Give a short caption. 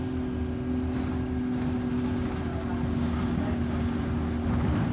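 Euro 5 Alexander Dennis Enviro200 bus with an Allison automatic gearbox, its engine and transmission running steadily under way.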